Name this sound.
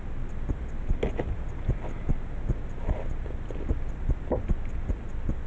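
taps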